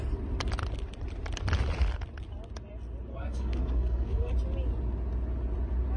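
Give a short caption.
Road and engine noise inside a moving car's cabin: a steady low rumble.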